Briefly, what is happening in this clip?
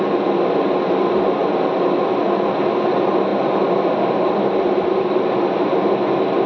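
Steady, loud rumbling roar of tornado wind, with a low drone running through it.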